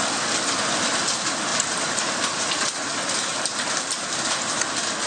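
Hailstorm downpour: a steady dense hiss of heavy falling rain, with many sharp ticks of impacts on nearby surfaces scattered through it.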